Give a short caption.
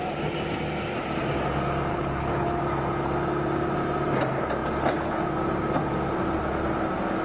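Hydraulic excavator's diesel engine running steadily with a constant hum.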